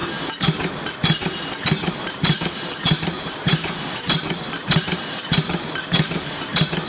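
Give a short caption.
Metalworking machines in three stretches. First comes loud, dense clatter from a ram machine forming steel hose clamps.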